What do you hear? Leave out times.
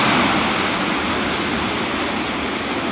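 Sea surf breaking and churning against rocks below a cliff, a steady wash that swells now and then as waves come in, with some wind on the microphone.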